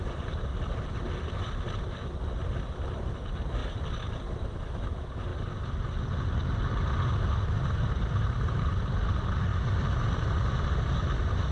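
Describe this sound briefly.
Wind rushing over the camera microphone with the running engine and road noise of a Yamaha MT-07 parallel-twin motorcycle under way.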